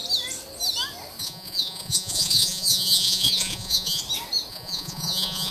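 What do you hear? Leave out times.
Many small birds chirping in quick, overlapping, high-pitched notes throughout.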